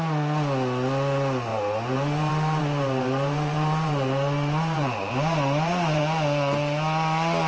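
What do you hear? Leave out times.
Two-stroke chainsaw running at cutting speed through oak limbs.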